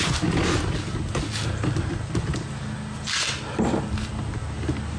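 Handling noise: short scrapes and small knocks, one near the start and one about three and a half seconds in followed by a sharp click, over a steady low hum.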